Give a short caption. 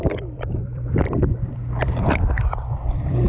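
Pool water splashing and sloshing close to the camera.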